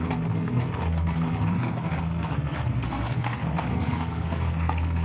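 Hooves of many horses clopping on a paved street as a group of riders passes, a quick irregular patter of hoof strikes, over a steady low hum.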